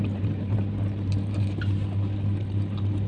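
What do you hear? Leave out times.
Eating by hand: faint soft squishes and small ticks of fingers mixing steamed rice with anchovy sambal on a plate, and quiet chewing, over a steady low hum.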